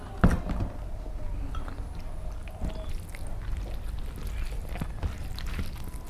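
A glass bowl set down on the table with a sharp clink a little under half a second in. Then fingers mix pulao and curry on a steel plate, with soft squishing and scattered small clicks, and another sharp tap near the end.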